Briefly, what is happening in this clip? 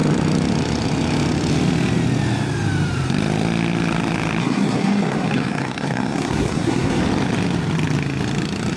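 Several racing lawn mowers' small Briggs & Stratton engines running hard together, their pitch repeatedly falling and rising again as they slow and accelerate around the track.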